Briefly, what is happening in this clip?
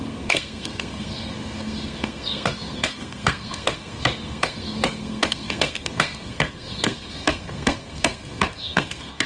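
Axe chopping into a birch club head resting on a log chopping block: a few spaced blows.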